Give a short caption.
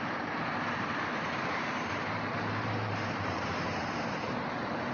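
Steady, even rushing background noise outdoors.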